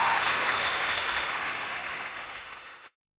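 Crowd applauding and cheering, fading out and then cutting off to silence about two and a half seconds in.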